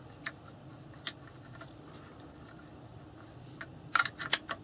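Light clicks and taps of the aluminium plates of a Rowan Engineering adjustable butt pad being handled and slotted together on a rifle stock, the plate's lugs going into their channels: two single clicks in the first second or so, then a quick cluster of clicks about four seconds in.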